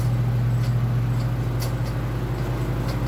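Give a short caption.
Tire changer machine mounting a car tire onto an alloy rim.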